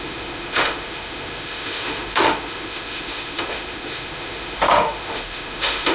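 Four sharp knocks and clunks at uneven intervals, the loudest a little over two seconds in: hard objects being handled and set down.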